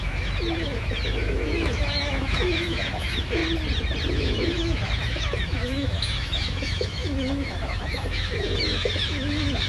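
Domestic pigeons cooing over and over, with a steady chatter of high-pitched chirps from small birds underneath.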